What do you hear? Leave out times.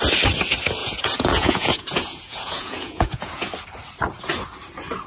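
Paper pages of a hardback book rustling as they are turned, with light taps from handling the book.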